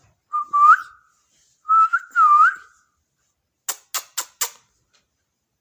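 Two short runs of whistled notes, each dipping and then hooking upward in pitch. Then four quick sharp taps about a quarter-second apart, which fit the ringneck parakeet's beak pecking at the phone's case.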